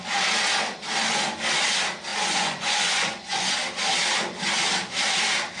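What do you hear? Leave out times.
Metal grates of a cabinet smoker being scrubbed with a long-handled cleaning tool.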